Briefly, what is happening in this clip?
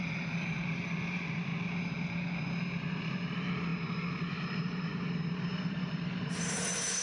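Aérospatiale AS-330 Puma helicopter's twin turboshaft engines and rotors running on the ground: a steady high turbine whine over rotor noise.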